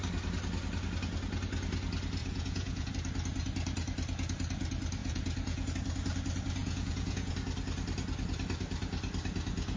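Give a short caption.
Kohler CH18 V-twin engine running steadily after a head gasket replacement.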